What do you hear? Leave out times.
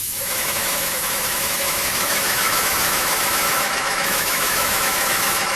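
Ceiling sprayer spraying.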